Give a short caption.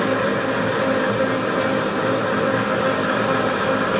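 DoALL vertical band saw running and cutting through a block of H13 tool steel with coolant: a steady machine hum and whine.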